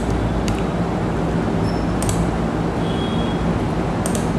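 Steady low electrical hum with a hiss of background noise, broken by a few faint short clicks.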